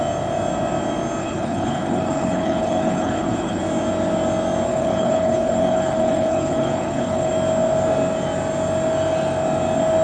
Sound effects > Other mechanisms, engines, machines
Parabolic antenna movement
recorded at Medicina Radio Observatory with zoom h6